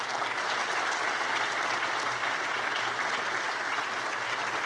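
A large audience applauding steadily in a lecture hall.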